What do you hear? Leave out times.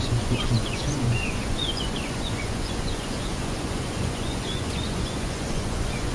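Small birds chirping in the background, many short high notes throughout, over a steady low rumble of outdoor noise.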